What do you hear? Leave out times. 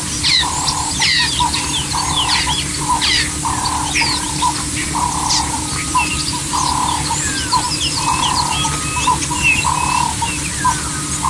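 Wild birds calling in chorus.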